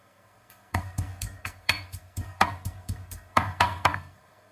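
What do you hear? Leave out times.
Granite pestle pounding herbs and seasonings in a granite mortar.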